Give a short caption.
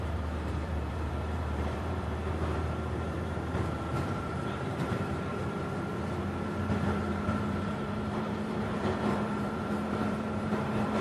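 Inside a moving 2007 Blue Bird Vision school bus, its Caterpillar C7 inline-six diesel pulls steadily over road noise.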